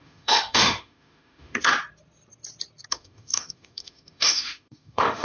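A string of light wooden knocks and clicks, about eight of them at uneven intervals, as small wood pieces and a hold-down clamp are handled and set down on a table saw's top. The saw blade is not running.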